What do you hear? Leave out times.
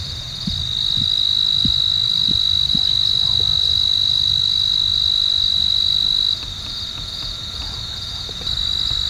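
A steady, high-pitched chorus of crickets trilling in the evening, with a faint low rumble of wind on the microphone; the chorus jumps in loudness a few times where the footage is cut.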